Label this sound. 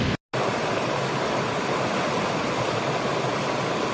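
waterfall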